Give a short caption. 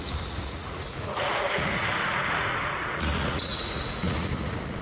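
Basketball game play: sneakers squeaking on the gym floor in many short high chirps, with the ball bouncing on the court and players calling out.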